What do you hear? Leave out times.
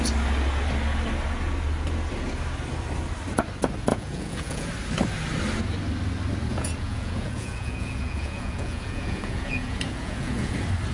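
Steady low rumble of street traffic.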